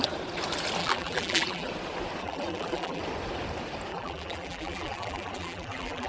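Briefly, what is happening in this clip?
Small, fast-flowing trout river rushing steadily over stones in the shallows.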